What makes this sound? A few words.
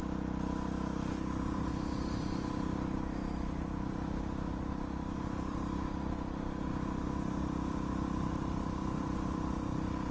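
motorcycle engine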